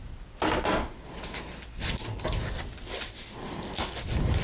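Unpacking a wall clock: two loud knocks just under a second in as the box and wrapped clock are handled, then scattered clicks and crackle as the white foam wrapping is pulled at, with a sharper click near the end.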